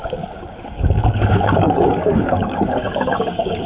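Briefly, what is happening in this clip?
A scuba diver breathing through a regulator, heard underwater through the camera housing.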